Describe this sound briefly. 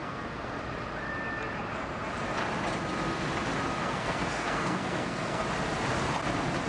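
Steady outdoor traffic and vehicle-engine rumble.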